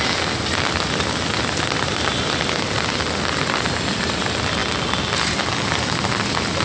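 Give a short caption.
Light rain falling on a tiled rooftop: an even, steady hiss with a few scattered sharp ticks of drops.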